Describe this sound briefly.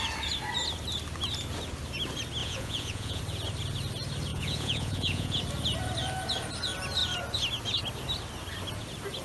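A group of ducklings peeping, faint.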